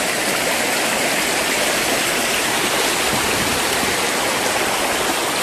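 River water rushing steadily, an even wash of noise with no break.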